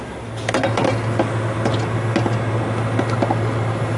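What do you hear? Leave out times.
Recyclables clattering into a rear-loader garbage truck's hopper as a cart is emptied by hand.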